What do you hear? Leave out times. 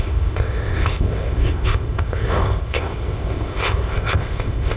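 A flat hoof-paring blade cutting through an overgrown donkey hoof wall and striking the wooden block beneath, as the hoof is trimmed back. It gives about a dozen sharp, irregular cuts.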